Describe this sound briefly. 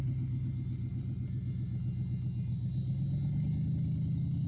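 Off-road pickup truck engines running hard under load as the trucks pull away over sandy ground. A loud, steady engine note that climbs slightly in pitch.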